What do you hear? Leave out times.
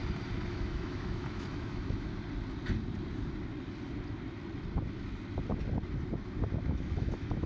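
A tractor pulling a Krone Comprima V150 XC round baler, the engine and baler running steadily.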